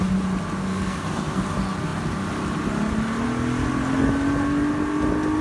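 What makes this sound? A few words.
motorboat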